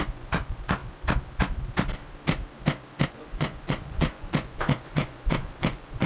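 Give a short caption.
Poly mallet striking a leather punch through a paper pattern into leather on a cutting mat.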